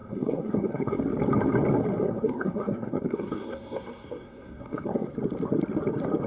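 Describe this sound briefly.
Scuba diver breathing through an open-circuit regulator underwater.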